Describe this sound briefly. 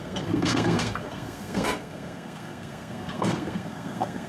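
Handling noises of a tablet and its cardboard box: a short scuffing rustle.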